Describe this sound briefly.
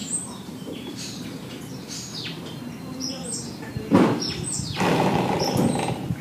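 Small birds chirping in the barn.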